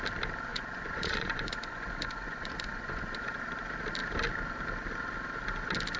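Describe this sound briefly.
Yamaha 660 single-cylinder dual-sport motorcycle riding over a rocky dirt track: a steady engine drone with frequent sharp knocks and rattles from stones and bumps.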